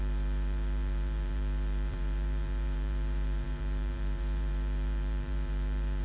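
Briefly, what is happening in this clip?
Steady electrical mains hum: a low buzz with a stack of higher overtones and nothing else.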